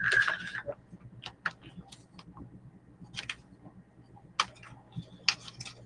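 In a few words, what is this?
packaging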